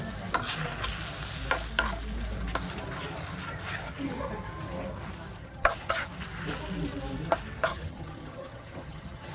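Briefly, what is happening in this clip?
A metal spoon stirring a balti curry in a steel balti dish, clinking and scraping against the metal at irregular intervals over the steady sizzle of the sauce cooking in the pan.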